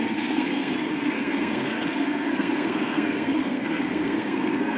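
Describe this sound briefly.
Diesel locomotive engine running steadily.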